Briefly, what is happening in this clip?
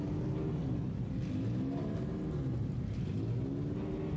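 Several four-cylinder dirt-track race cars running together, engines idling with repeated short throttle blips that rise and fall in pitch.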